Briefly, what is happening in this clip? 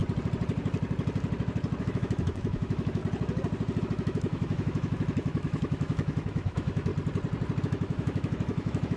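Small engine of a motorized outrigger boat running steadily under way, with a fast, even firing rhythm.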